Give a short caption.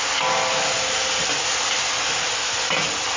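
Chicken and green beans stir-frying in a wok in their cornstarch-thickened sauce: a steady sizzle.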